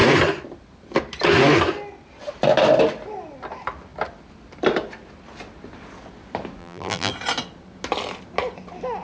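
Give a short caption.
Shallots being ground and rubbed by hand in a bowl.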